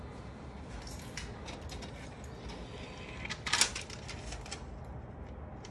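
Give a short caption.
Scattered light clicks and rattles from a bank ATM's cash-deposit mechanism taking in and handling the notes.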